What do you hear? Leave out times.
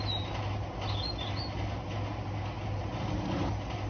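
A steady low hum runs throughout, with birds chirping now and then.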